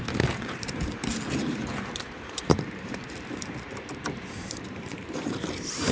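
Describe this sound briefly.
Power drill spinning a rotary dryer-vent cleaning brush on flexible rods inside the vent duct, with a steady high motor whine over the brush scraping.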